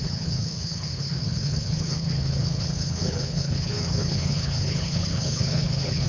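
A steady, high-pitched chorus of insects over a low, steady rumble, both starting suddenly at once.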